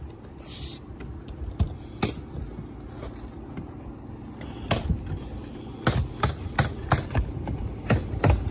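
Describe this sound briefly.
Roofing work: many sharp clacks in quick, uneven runs from a hose-fed pneumatic roofing nailer driving nails into the roof deck.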